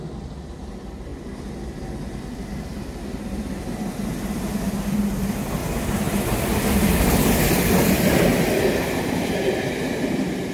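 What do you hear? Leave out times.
LMS Jubilee Class steam locomotive 45596 Bahamas and its train passing through the station, with wheels clattering on the rails.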